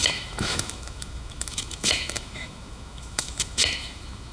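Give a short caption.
A knife slicing raw potato into strips.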